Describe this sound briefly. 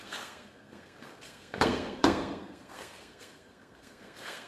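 Double jabs smacking into a hand-held focus mitt.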